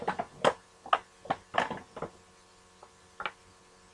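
C batteries clicking and knocking against one another as a row of them is pushed together end to end: a quick run of sharp, irregular clicks over the first two seconds or so, then one more near the end.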